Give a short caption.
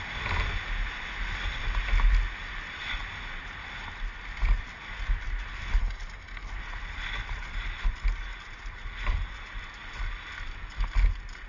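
Downhill mountain bike descending a dirt trail, recorded from a helmet camera: wind rushing over the microphone and tyres rumbling on dirt.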